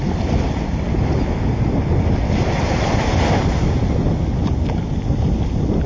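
Ocean surf breaking and washing up the beach, with heavy wind rumble on the microphone. A louder wash of water swells about two seconds in.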